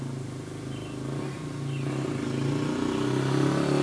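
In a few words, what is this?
vehicle engine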